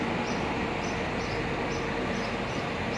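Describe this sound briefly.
Metro-North electric commuter train on the adjacent track giving a steady running noise with a constant hum.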